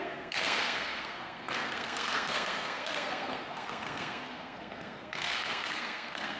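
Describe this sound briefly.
Ball hockey play on a hard gym floor: sticks and ball knocking and thudding in several sudden bursts, with players' voices calling out, all echoing around the large hall.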